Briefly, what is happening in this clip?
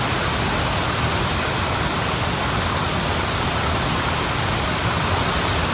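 Steady rain falling on garden leaves and wet stone paving: an even, constant hiss with occasional sharper single drop hits.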